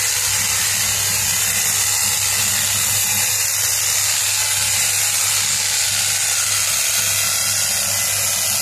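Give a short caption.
Makita electric hedge trimmer running steadily with its blades cutting through a hedge, a continuous buzzing hiss without pauses.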